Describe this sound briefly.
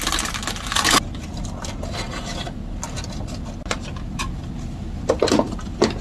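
Kitchen handling.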